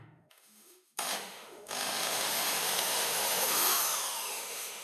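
Small handheld electric drill with a thin 2.5–3 mm bit boring a guide hole into a plywood cabinet door, to centre the hinge-cup cutter. There is a knock about a second in. The motor starts about two seconds in, runs steadily while cutting into the wood for about three seconds, and fades near the end.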